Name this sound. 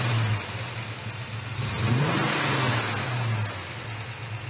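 car engine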